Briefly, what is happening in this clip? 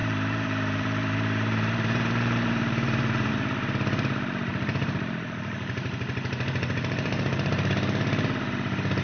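Mitsubishi K3F three-cylinder diesel engine running at high speed, dipping briefly and picking up again.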